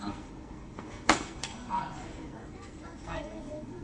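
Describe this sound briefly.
Badminton racket strings striking a shuttlecock during rallies.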